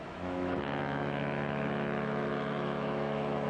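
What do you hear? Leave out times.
Cruise ship horns in an exchange of blasts.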